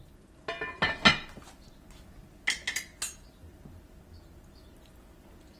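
Metal kitchenware clinking against cookware: a quick cluster of clinks about half a second in, the loudest among them, and a few more about two and a half seconds in.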